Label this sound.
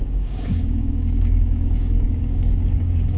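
car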